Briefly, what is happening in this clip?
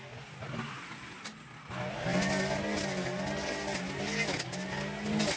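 Scattered light clicks and scrapes.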